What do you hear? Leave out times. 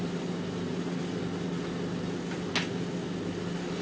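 Steady mechanical hum of a running appliance motor or fan.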